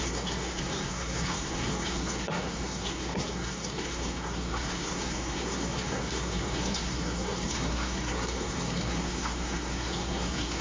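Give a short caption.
Panko-battered squid rings deep-frying in a small saucepan of hot oil: a steady sizzle of bubbling oil.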